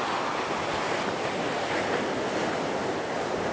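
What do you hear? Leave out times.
Ocean surf breaking and washing up a sandy beach.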